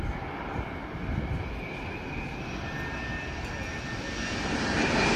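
Jet engines of a Boeing 787-10 airliner on final approach to land, a rushing noise with a steady whine that grows louder as the plane nears, loudest near the end.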